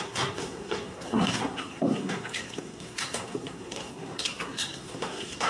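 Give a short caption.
Wet eating sounds from someone chewing a mouthful of rice and chicken curry eaten by hand.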